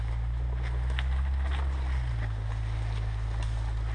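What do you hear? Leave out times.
Steady low rumble of wind noise on a body-worn camera's microphone, with faint scattered crackles of footsteps and brushing twigs as the wearer walks through dry scrub.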